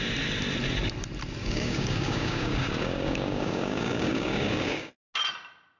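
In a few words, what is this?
motorcycle engine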